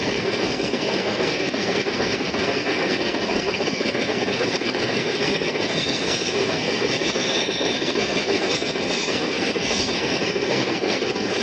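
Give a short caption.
Empty iron-ore hopper wagons of a long freight train rolling past close by at speed. Wheels on rail and the empty steel car bodies make a steady, loud rumble and rattle, with a few faint, brief high wheel squeals now and then.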